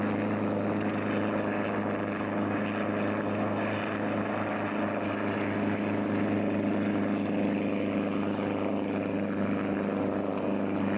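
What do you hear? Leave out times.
Hughes 269/300-series light helicopter in flight and on approach to land: its four-cylinder piston engine drones steadily under the beat of the main rotor.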